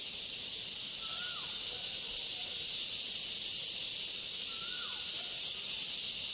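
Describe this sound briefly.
A steady, high-pitched drone of insects in tropical vegetation.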